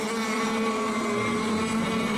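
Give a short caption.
Several radio-controlled racing boats running flat out, their engines a steady high-revving buzz, with pitches that waver slightly as the boats corner and straighten.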